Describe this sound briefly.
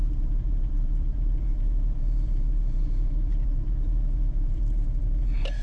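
An engine running steadily at constant speed, a loud low drone.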